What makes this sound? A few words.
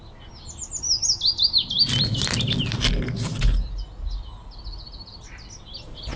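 bird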